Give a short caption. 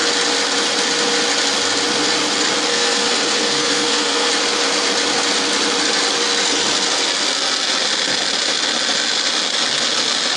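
Milling machine running steadily.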